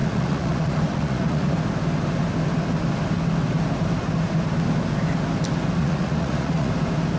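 Steady low hum with an even hiss: background room noise with no distinct event.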